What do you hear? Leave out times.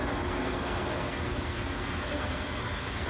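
Norfolk Southern mixed freight train rolling past close by: the steady rumble and rattle of freight cars on the rails.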